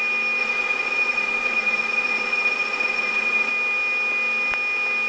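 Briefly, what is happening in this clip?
Helicopter heard from inside the cockpit in steady flight under load: a constant drone with a high, steady whine over it and several lower steady tones, holding level throughout.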